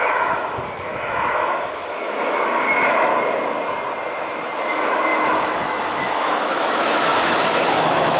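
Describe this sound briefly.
Airbus A320-family jet airliner on final approach, its twin jet engines running at approach power with a faint whine.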